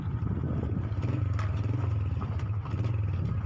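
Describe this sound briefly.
A vehicle engine running steadily with a low drone while driving along a rough dirt mountain track, heard from on board, with a few light knocks.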